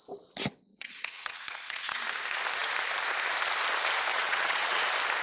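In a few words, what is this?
crowd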